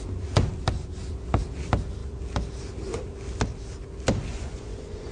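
Chalk writing on a chalkboard: a string of faint light taps, roughly one or two a second, as each stroke meets the board, over a faint steady hum.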